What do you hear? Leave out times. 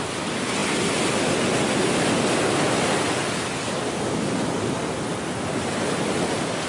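Small waves washing up a sandy beach.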